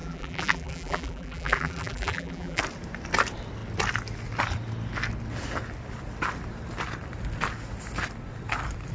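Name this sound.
footsteps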